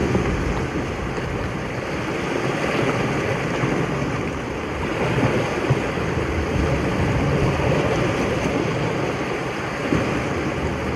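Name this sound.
ocean waves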